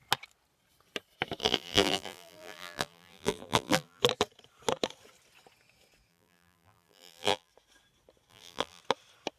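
Handling noise from a phone being moved about in the hand: an irregular run of clicks, knocks and rubbing, in two busy clusters early and midway, then one sharp knock later on.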